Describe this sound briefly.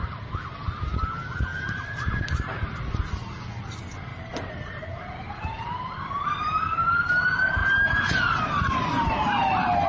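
Several emergency sirens sounding at once.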